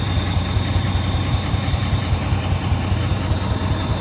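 A car engine left running, idling steadily: a low, even rumble with a faint steady high whine above it.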